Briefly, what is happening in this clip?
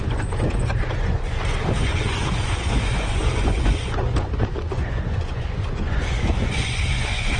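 Wind buffeting the microphone of a cyclocross bike at race speed, with the bike's mechanical rattle underneath.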